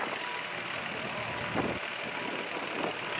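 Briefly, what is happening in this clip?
Vintage diesel tractor engines labouring through deep mud.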